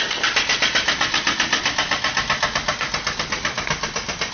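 Demolition machinery at work: a rapid, even pounding of about seven strokes a second that starts and stops abruptly.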